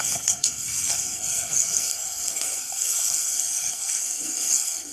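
A plastic bottle melting against a hot iron pan over a wood fire: two sharp crackles about half a second in, then a steady high hiss of the softening plastic and the fire.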